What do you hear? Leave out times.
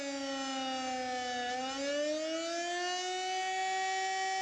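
Civil-defence siren wailing during a test alarm.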